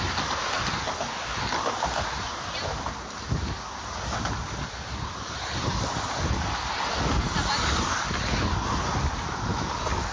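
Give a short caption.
Wind buffeting the microphone over a steady rumble of cars and traffic passing on the adjacent roadway.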